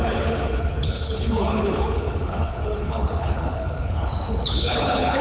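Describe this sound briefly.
Basketballs bouncing on a hardwood gym floor, with short high squeaks from sneakers at several points, in a reverberant hall over a steady low hum.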